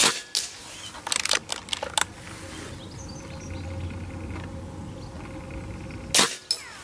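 A 5.5 mm Reximex Zone PCP air rifle with a shrouded barrel fired twice, about six seconds apart, each shot a short sharp crack. After the first shot come several lighter clicks and knocks.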